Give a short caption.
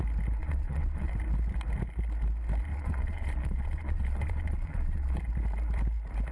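Loud, steady wind buffeting and rumble on the microphone of a camera carried on a mountain bike ride over a rough trail, with frequent knocks and rattles from the bumpy ground.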